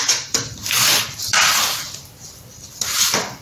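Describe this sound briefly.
Metal spoon scraping and clinking against a metal cake pan while spreading thick, wet chocolate sauce over a cake, with soft squelching: a long irregular run of short strokes, a few of them sharp clinks.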